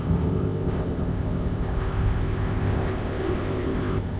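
Steady low rumble and hiss of street background noise, with one short sharp click about four seconds in.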